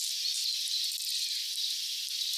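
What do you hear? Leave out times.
Many sharp clicks and taps from a European greenfinch pecking at and cracking sunflower seeds on the feeder, over a steady high hiss.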